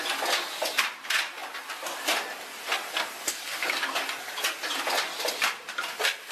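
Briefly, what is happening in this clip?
Automatic power-strip assembly line running: a dense, irregular clatter of machine heads and fixtures clicking and knocking over a steady hiss of air.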